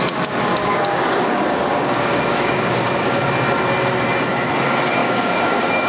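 A Metra F40PH-3 diesel locomotive passing close by, followed by its bilevel passenger coaches rolling past on steel wheels, with a few sharp wheel clicks at the start. A high brake squeal joins about five and a half seconds in as the train slows.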